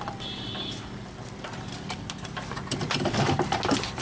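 Small clicks and rustles of a CRT television circuit board and its parts being handled while a capacitor is desoldered and pulled out, busier after about three seconds, over a low steady hum.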